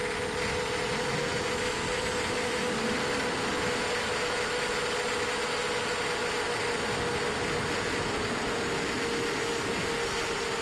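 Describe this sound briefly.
ZMR250 quadcopter's brushless motors and 5x4 propellers whining steadily in flight, heard through the onboard camera along with wind rush. The pitch wavers briefly a few times in the later part.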